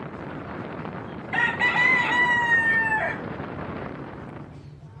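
A Brahma cockerel crowing once, about one and a half seconds in: a short first note and then one long held note that falls slightly at the end, lasting about two seconds.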